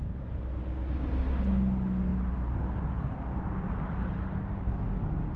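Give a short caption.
Road traffic noise.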